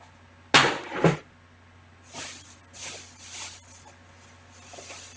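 Decorative plates set down with two quick knocks about a second in, followed by rustling of packing material as items are handled.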